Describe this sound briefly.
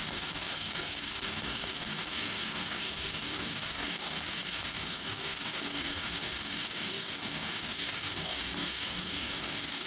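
A steady, even hiss that does not change.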